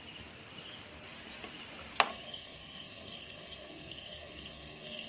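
Crickets chirping steadily, a high continuous trill with a pulsing lower chirp over it. A single sharp click about two seconds in.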